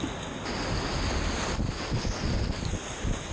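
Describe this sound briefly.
Whitewater rapids rushing and splashing around a kayak, heard close up from the paddler's head, with water surging over the bow and paddle strokes.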